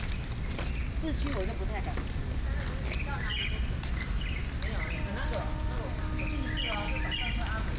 Sitting on the roadside, Running and walking people, Tourist, Birdsong, Bicycle Sound
Sony PCM D50+ Soundman OKM II